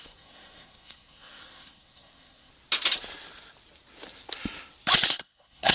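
Airsoft rifle firing four short rapid-fire bursts, each a quick rattle of shots. The first comes about three seconds in, and three more follow a second apart near the end.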